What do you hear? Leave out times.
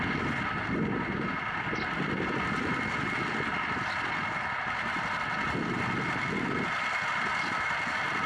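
Two-wheel walking tractor's single-cylinder diesel engine running steadily while its steel cage wheels churn through wet paddy mud, growing gradually louder as it comes closer.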